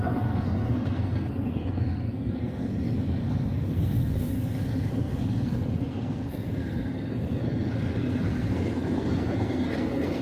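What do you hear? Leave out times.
Double-stack intermodal well cars of a freight train rolling past at speed: a steady, loud noise of steel wheels running on the rails.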